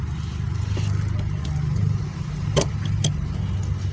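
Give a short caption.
Sharp plastic clicks as a brake light switch is twisted and pulled free of its brake pedal bracket. There are a few clicks.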